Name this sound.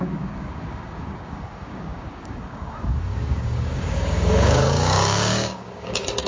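car exhaust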